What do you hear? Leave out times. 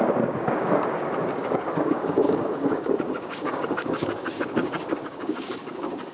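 A dog panting rapidly, its breaths coming in a fast, even rhythm.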